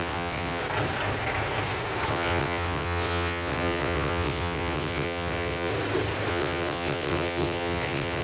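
Six-cylinder Isuzu Rocky diesel engine of a farm-built sugarcane truck idling steadily, a constant low hum with engine clatter above it.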